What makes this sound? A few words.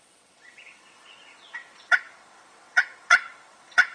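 turkey call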